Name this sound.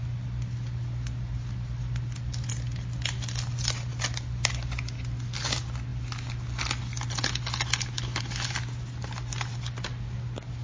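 card pack wrapper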